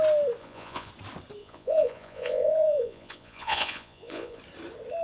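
A dove cooing over and over: short coos that rise and fall in pitch, one every second or two. Light clicks and a brief hissing burst come a little before three and a half seconds in.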